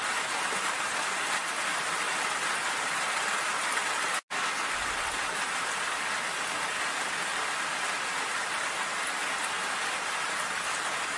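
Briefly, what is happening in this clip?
Steady, even rain falling, with a few faint low thuds.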